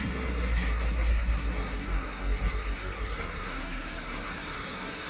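Motor vehicle engines running: a deep low rumble that fades away about three and a half seconds in, leaving a fainter, steady engine drone.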